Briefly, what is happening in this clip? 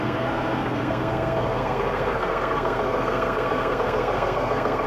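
Volvo semi-truck's diesel engine idling steadily.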